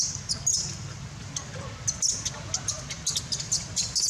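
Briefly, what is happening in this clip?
Long-tailed macaques squealing.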